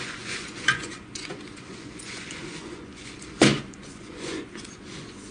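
Metal and plastic parts of an HP LaserJet 6L printer being handled during reassembly. There is rattling and rustling, a sharp click about half a second in, and a louder knock about three seconds in.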